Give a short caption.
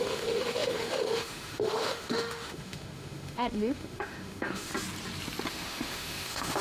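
Beef frying in a hot metal wok.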